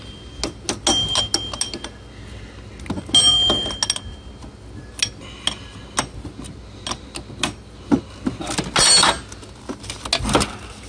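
Combination wrench clicking and clinking against metal while loosening a fitting on the power steering pump, with a few short metallic rings. A louder clatter comes a little under nine seconds in.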